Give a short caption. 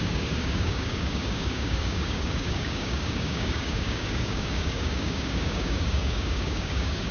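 Water cascading down the stone wall of an entrance-sign water feature, a steady, even rushing.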